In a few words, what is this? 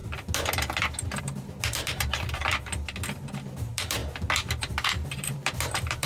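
mallet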